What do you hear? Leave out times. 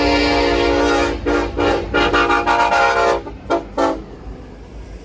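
Union Pacific SD70ACe locomotive's air horn blowing for a grade crossing.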